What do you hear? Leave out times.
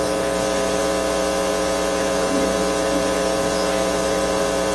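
Steady electrical mains hum in the sound system, buzzy with many overtones and unchanging throughout.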